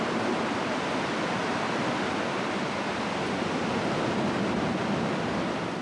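Steady rush of moving water, like surf, with no distinct splashes, fading near the end.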